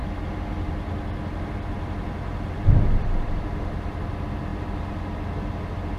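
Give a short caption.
Toyota Prius NHW20's 1.5-litre four-cylinder petrol engine idling, its exhaust heard at the rear muffler pipe where a burnt-through hole has been patched with heat-resistant paste and ceramic bandage.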